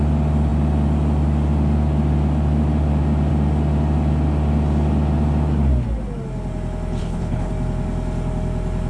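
Kubota mini digger's diesel engine revved up and held at high revs, then dropping back to a steady idle about five and a half seconds in.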